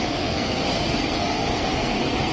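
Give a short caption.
Steady roar of floodwater rushing from the open spillway gates of a dam into the river below.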